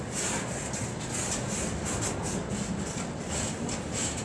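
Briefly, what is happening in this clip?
Freight train of railway tank cars rolling past: a steady rumble of steel wheels on the rails, with irregular clicks and clanks throughout.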